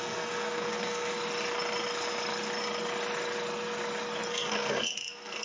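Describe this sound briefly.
Wood lathe running with a steady hum while a twist drill bit in a tailstock drill chuck bores into a spinning burl blank.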